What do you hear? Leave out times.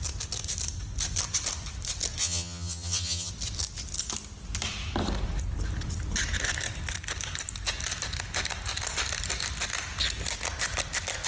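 Serrated-blade scissors crunching through coarse 50-grit sandpaper: a dense run of quick, crisp snipping clicks.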